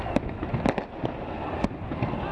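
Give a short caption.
Fireworks going off: many sharp bangs and crackles from aerial shells, one after another, over a constant rumble of more bangs.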